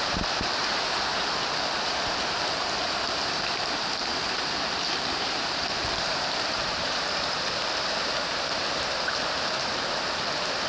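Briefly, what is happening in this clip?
Steady rain falling on trees and floodwater, an even hiss with scattered single drops ticking out now and then.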